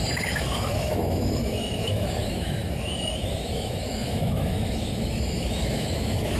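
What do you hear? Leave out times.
Several electric RC touring cars racing on an indoor carpet track: overlapping high motor whines that keep rising and falling in pitch as the cars accelerate and brake.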